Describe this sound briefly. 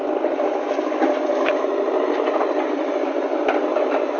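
Diesel engines of a JCB 3DX backhoe loader and the tractors beside it running steadily while the backhoe digs, with a few short knocks.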